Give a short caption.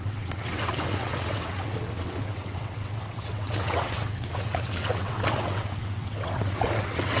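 Calm sea lapping at the shoreline.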